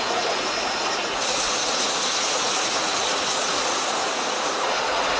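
Steady rush of river water. From about a second in to about four and a half seconds in, a bright hiss of steam from water-doused charcoal embers takes over, before the river rush returns.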